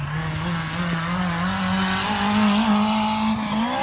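Race car's engine running hard, its pitch climbing steadily as it accelerates, then sweeping up and dropping sharply as it passes close by about four seconds in.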